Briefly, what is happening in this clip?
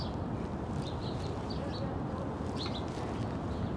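Small birds chirping in short, high calls over a steady background rumble and hiss of outdoor city ambience.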